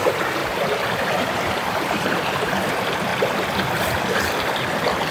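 Small, shallow creek babbling steadily over stones.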